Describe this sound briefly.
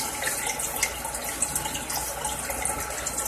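Water trickling steadily in a crab tank, with many small drips and splashes.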